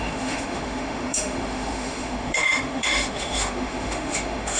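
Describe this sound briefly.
A utensil clinking and scraping against a small metal saucepan while noodles are stirred in it: scattered sharp clinks.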